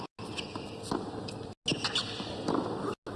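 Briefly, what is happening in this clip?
Tennis rally.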